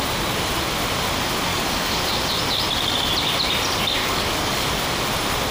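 A small songbird sings one short phrase of quick high chirps about one and a half seconds in, lasting about two seconds, over a steady faint background hiss.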